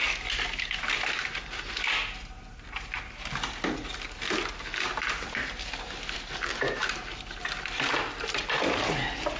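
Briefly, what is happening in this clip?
Irregular clicks, knocks and rattles of hands working plastic and metal parts loose in an LQ4 V8's engine bay, freeing the fuel rail and injectors from the intake.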